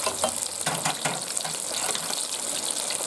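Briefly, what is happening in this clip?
A whole devil stinger fish deep-frying in a pot of hot oil: a steady, dense bubbling hiss of oil boiling around the large fish on its first fry.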